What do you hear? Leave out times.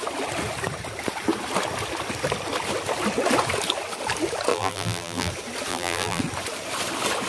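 Water sloshing and trickling as a plastic bag of bait mix is dipped and worked in the lake at a rocky edge, with small waves lapping against the stones.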